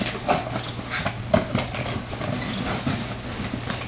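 Hands handling a cardboard shipping box and its packing: soft, irregular taps, knocks and rustling.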